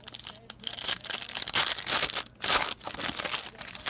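Foil trading-card pack being torn open, its wrapper crinkling in a run of rustles that starts about a second in and peaks twice near the middle.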